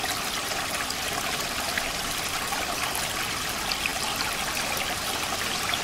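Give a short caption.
Small rocky forest stream trickling over stones: a soft, steady rush of running water flecked with tiny splashes.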